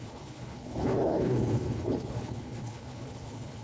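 Motorcycle engine swelling to a peak about a second in and fading over the next second or so, over a steady low hum.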